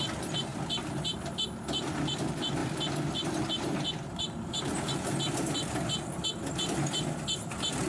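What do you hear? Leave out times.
A farm cart's engine running steadily as it hauls a load of rice sacks.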